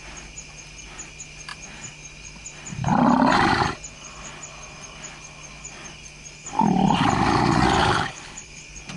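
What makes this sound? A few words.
buffalo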